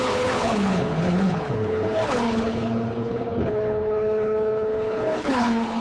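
A1GP single-seater race car engines running at a steady pitch through the pit lane, the note dropping sharply as a car passes by, about two and five and a half seconds in.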